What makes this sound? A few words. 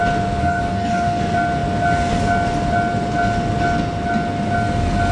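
train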